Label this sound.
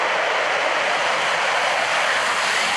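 jet engine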